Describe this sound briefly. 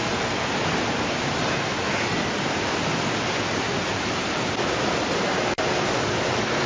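Steady rushing noise of fish-processing machinery and running water, with no distinct strokes or tones.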